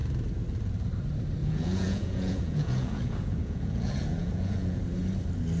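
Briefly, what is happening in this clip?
A quad's engine running steadily at low revs.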